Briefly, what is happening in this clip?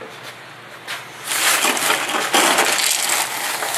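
Gloved hands working a damp hypertufa-style mix of Portland cement, sand and crushed oyster shell in a plastic tub.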